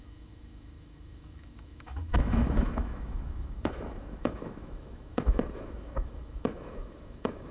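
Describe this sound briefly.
A 10-inch Japanese aerial firework shell.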